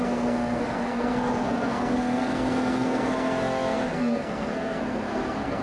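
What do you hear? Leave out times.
BMW E30 325is race car's straight-six engine running hard at racing pace.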